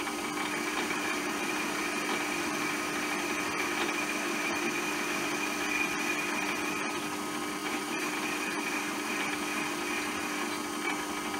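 Metal lathe running steadily while a carbide-insert tool turns a stainless steel rod: a constant motor and gear hum with a higher whine above it.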